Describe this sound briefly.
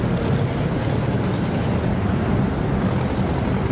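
Steady din of city traffic: an even hiss of passing vehicles over a low engine hum.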